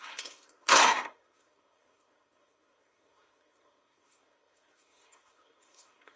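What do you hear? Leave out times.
Small metal side cutters snipping and stripping the insulation off a thin wire: a few short clicks and snaps.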